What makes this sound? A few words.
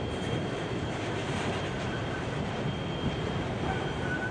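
freight train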